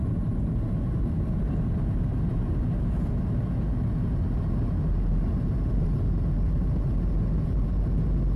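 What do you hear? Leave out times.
Boeing 737 cabin noise heard from a window seat.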